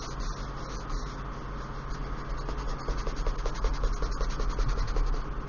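Paintbrush scrubbing acrylic paint onto a black card sketchbook page in rapid, scratchy back-and-forth strokes, growing louder about two seconds in.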